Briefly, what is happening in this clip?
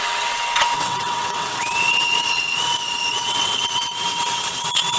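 A vacuum pump runs with a steady hum. After a cut and a short lull, a handheld rotary tool whines at a high pitch that wavers as its bit bores into dog biscuits.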